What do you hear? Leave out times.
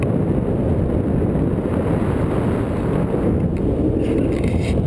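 Wind buffeting the microphone of a camera held out on a pole in tandem paraglider flight.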